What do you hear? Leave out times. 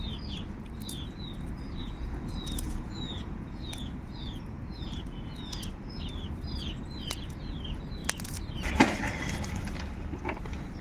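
Small birds chirping.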